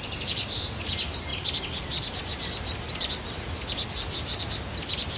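Insects giving a steady high-pitched buzz, with many short, high chirps scattered over it: summer woodland ambience.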